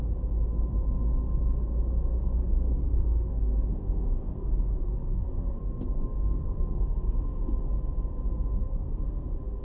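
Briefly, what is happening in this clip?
Steady low road and engine rumble of a moving car, heard from inside the cabin, with a faint steady whine running through it.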